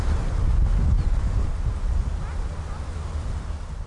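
Wind noise on the microphone: a steady deep rumble with a hiss above it.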